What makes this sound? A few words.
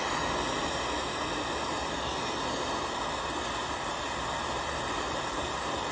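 torch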